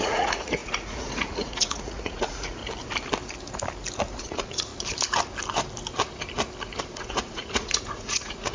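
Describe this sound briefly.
A person chewing and biting mouthfuls of yeolmu (young radish) bibimbap close to the microphone.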